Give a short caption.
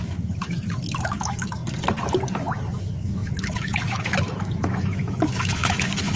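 Water sloshing and splashing in several short spells as a small fine-mesh hand net is swept through a shallow tank of water, with drips and trickles running off the net.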